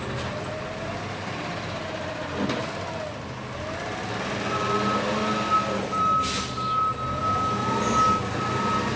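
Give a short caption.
Garbage truck's engine running and revving up and down repeatedly, with its reversing alarm beeping in two runs.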